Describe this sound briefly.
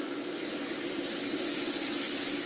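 Recording of an EMD 645E diesel locomotive engine running steadily.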